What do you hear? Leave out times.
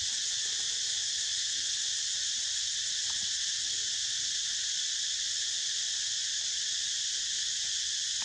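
Steady high-pitched insect chorus, a continuous buzzing trill that neither rises nor falls.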